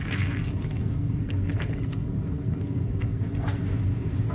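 Broth poured from a ladle into a ceramic bowl of udon, with a short splash in the first half-second and a few small clicks afterwards, over a steady low hum.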